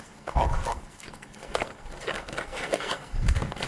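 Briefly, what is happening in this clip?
Handling noise as a small cardboard box and its contents are packed away and moved on a table.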